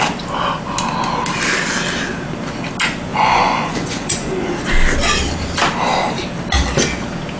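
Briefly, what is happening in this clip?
Eating soup with metal cutlery: a spoon and chopsticks clicking and clinking against the bowl at irregular intervals, with short slurps from the spoon in between.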